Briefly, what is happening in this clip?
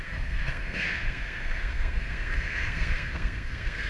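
Bicycle ridden over wet asphalt: a steady hiss of the tyres on the wet surface under a low wind rumble on the microphone.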